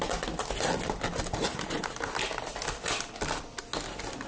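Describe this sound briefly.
Small cardboard box being opened by hand: scattered taps, rustles and crinkles as the flaps and sides are handled.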